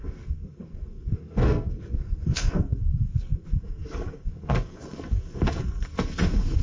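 Sharp knocks and thumps on a boat's deck, about five of them, over a steady low rumble.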